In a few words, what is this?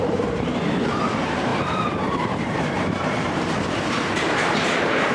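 roller coaster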